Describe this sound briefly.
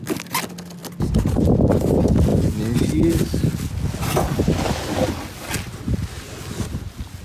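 A long cardboard shipping box being cut open and its flaps pulled back.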